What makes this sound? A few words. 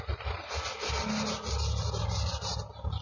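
crayon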